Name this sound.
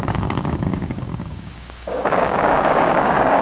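rocket launch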